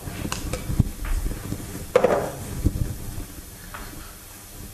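A spoon scraping and clinking against a ceramic mixing bowl as the last of the cheese-and-egg filling is spooned out, with scattered kitchen knocks; the loudest clink or knock comes about two seconds in.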